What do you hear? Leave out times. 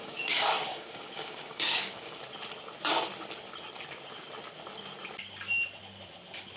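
Metal ladle scraping and clanking against the sides of a metal wok as a chicken stew in cream sauce is stirred.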